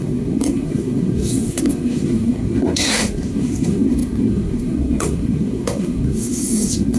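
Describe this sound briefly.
Trading cards being put into protective plastic sleeves and cases.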